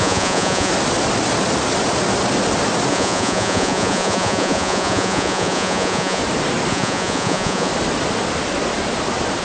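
Steady rushing of a gorge's mountain stream and waterfalls, easing slightly near the end.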